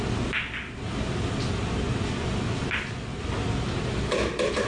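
Pool balls clicking against each other and off the cushions as they roll out after the break: one click about half a second in, another near three seconds, and a quick cluster of clicks near the end.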